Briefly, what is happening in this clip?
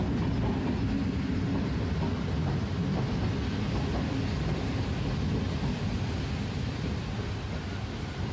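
EP07 electric locomotive and its train of passenger coaches rolling past as they arrive at the platform.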